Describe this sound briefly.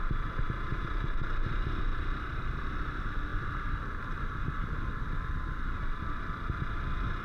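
Honda CBF150 motorcycle's single-cylinder four-stroke engine running steadily while riding along, with frequent small knocks throughout.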